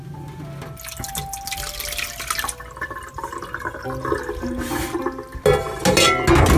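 Water dripping and trickling from rinsed salmon roe draining in a plastic colander over a stainless steel sink. About six seconds in, a short burst of loud knocks and wet splatter comes as the roe is tipped from the colander into a bowl.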